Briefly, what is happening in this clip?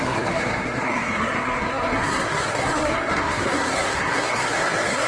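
RC flying wing's motor and propeller heard from the camera on board, a steady whine whose pitch dips and climbs as the throttle changes.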